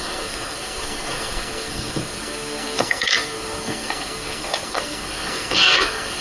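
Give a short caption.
Scattered light knocks, taps and brief rubbing sounds of small objects being handled.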